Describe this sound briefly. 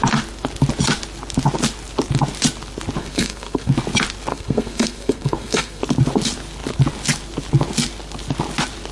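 Rubber spatula folding thick meringue-based sponge cake batter in a glass bowl.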